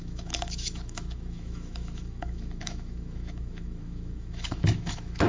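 Baseball cards and a plastic card sleeve handled by gloved hands: faint scattered ticks and scrapes, then two sharper clicks a moment apart near the end.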